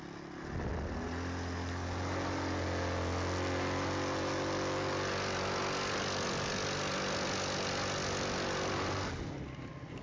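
Quad bike engine opened up about half a second in and held at high, steady revs, then throttled back near the end.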